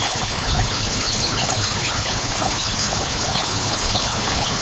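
An elderly Airedale terrier panting softly over a steady outdoor hiss.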